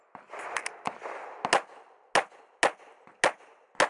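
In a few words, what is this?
pistol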